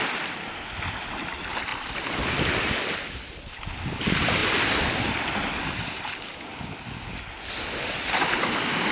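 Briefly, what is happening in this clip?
Small waves breaking and washing up onto a sandy shore.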